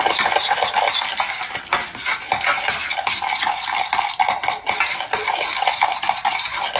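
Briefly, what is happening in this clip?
A utensil beating egg yolks, sugar and cornflour in a stainless steel saucepan: a steady, rapid scraping and clicking against the pan.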